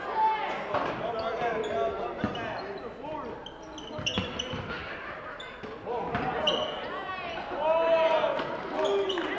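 Basketball game in a gym: players and spectators calling out over each other, the ball bouncing on the hardwood floor and sneakers squeaking in brief high chirps, all echoing in the hall.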